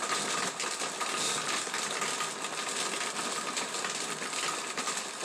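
Countertop blender motor running steadily with a whine, blending a smoothie of frozen berries and ice, with a constant clatter of ice pieces knocking against the jar: the ice is not yet fully crushed.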